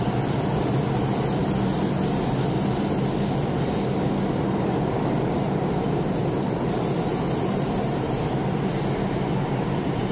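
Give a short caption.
New York City Subway 6 train pulling out of the station and running past the platform. Its wheels and traction motors make a loud, steady rumble, with brief high wheel squeals a few times, easing off slightly as the train clears the station.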